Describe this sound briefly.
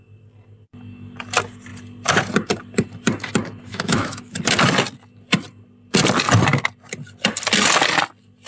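Thick freezer frost being scraped off the inside wall.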